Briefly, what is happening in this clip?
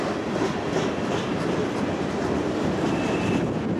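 A freight train's cars rolling past on a curve, steady wheel-on-rail rumble and clatter, with a few brief high wheel squeals.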